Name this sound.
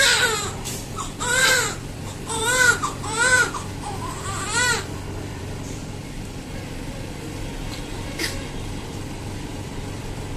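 baby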